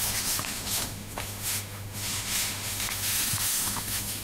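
Soft rustling of paper pages being turned and handled in a book, with a few small ticks, over a steady low hum.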